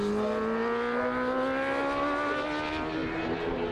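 Superbike racing motorcycles at full throttle, one engine's pitch climbing steadily for about four seconds as it accelerates.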